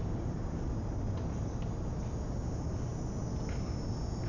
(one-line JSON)
{"title": "Lyndale, Minneapolis, MN, USA - cicada arriving flights minneapolis", "date": "2019-09-02 10:18:00", "description": "cicada arriving flights summer Minneapolis 20190902", "latitude": "44.94", "longitude": "-93.29", "altitude": "266", "timezone": "America/Chicago"}